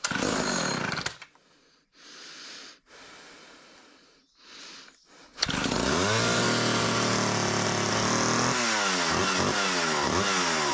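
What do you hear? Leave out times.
Homelite Super XL two-stroke chainsaw cold-started: a few pulls on the starter cord.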